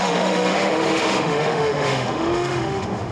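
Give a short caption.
Winged sprint car's Gaerte-built V8 engine running hard around a dirt oval.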